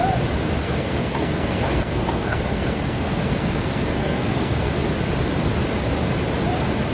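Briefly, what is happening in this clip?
Small waterfall pouring through a stone weir into a pool: a steady, unbroken rush of falling water.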